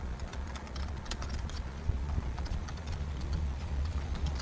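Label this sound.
keyboard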